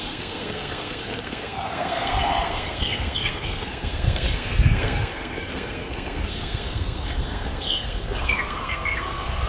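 Outdoor natural ambience of birds chirping: short, quick downward chirps scattered throughout, over a faint insect buzz. Occasional low rumbles sit underneath.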